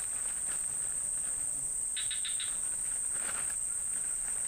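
Steady high-pitched insect drone from the surrounding woodland, with a quick run of four short chirps about two seconds in.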